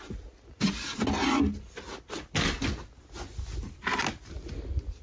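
Rubbing and rustling handling noise with a few sharp light knocks, as a framed photo is lifted out of a wooden shelf.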